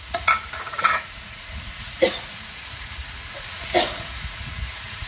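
Water spinach frying in a hot wok: a steady sizzle, broken by several short, sharp clinks.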